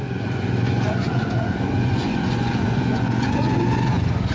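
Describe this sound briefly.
Motor vehicle engines idling and running.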